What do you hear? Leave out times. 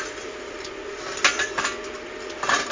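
Stick (MMA) electrode arc welding on steel.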